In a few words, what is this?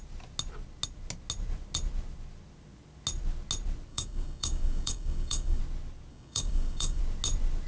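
chopstick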